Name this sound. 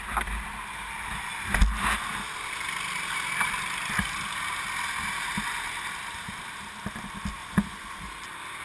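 street traffic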